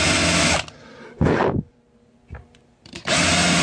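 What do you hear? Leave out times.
Electric drill spinning a 1/2-inch high-speed-steel countersink bit into a wooden board, cutting the recess for a screw head. It runs in three bursts.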